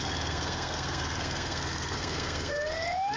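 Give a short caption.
The tractor engine of a beach train running steadily as the carriages roll over sand.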